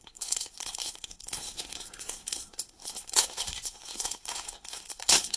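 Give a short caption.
Plastic wrapper of a 2020 Prizm football card pack crinkling and tearing as it is opened by hand.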